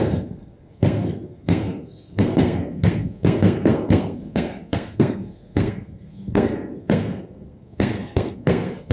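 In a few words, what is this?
punching bag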